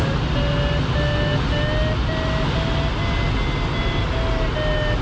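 Glider's audio variometer beeping about twice a second, the pitch rising slightly and then easing, over the steady rush of air past the canopy. The beeps signal that the glider is climbing in weak lift.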